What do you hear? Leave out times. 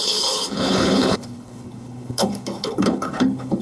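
A wood lathe runs with its steady hum while a turning gouge shaves a green hazel spindle, giving a hissing cutting noise that comes and goes.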